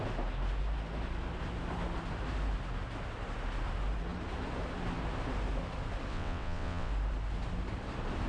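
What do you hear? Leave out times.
Off-road 4x4 driving over a rough gravel floor inside a tunnel.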